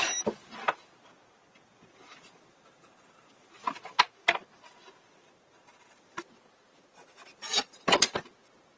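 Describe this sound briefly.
Cordless drill-driver running screws through a metal bracket into wood in a few short bursts. After a quiet stretch with a few light knocks.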